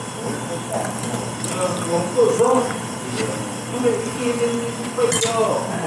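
A spoon clinks against a plate about five seconds in as food is scooped up, under faint talking.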